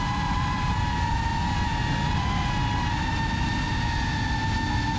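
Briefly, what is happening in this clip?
FPV quadcopter's motors and propellers whining steadily at a high pitch, the pitch wavering slightly now and then, over a low rushing rumble.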